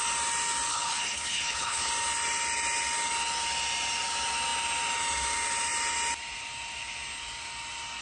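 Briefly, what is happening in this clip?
Xiaomi mini handheld vacuum cleaner running with a steady high motor whine and rushing air.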